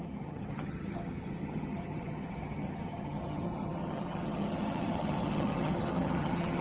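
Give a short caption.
Diesel engines running steadily: a Sonalika tractor idling.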